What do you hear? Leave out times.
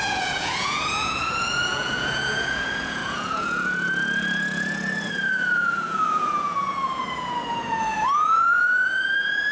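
Ambulance sirens on blue-light response.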